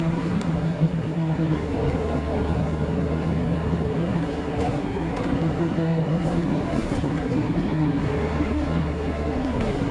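Scania L94UB bus's nine-litre five-cylinder diesel engine running steadily under way. The engine note changes briefly about halfway through, then settles again.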